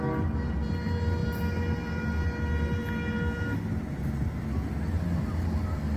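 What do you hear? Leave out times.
Diesel tractor engines running as lit-up parade tractors pass, a steady low rumble.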